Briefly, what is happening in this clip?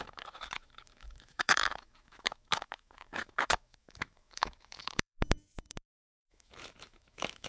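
Hands squishing and poking a soft homemade butter slime, giving many short sticky clicks and pops with some longer squelches.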